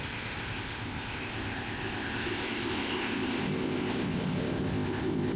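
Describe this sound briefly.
EN57 electric multiple unit passing close by along the platform.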